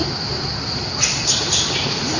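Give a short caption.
Insects chirring steadily at a high, even pitch.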